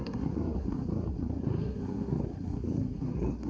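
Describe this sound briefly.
Young black kitten purring steadily and rhythmically while being stroked, close to the microphone.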